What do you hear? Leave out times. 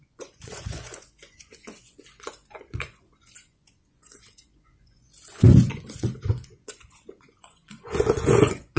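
Eating pea soup with a metal spoon from a glass bowl.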